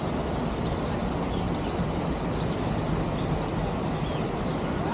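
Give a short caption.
Outdoor park ambience: a steady low rumble with faint, scattered bird chirps.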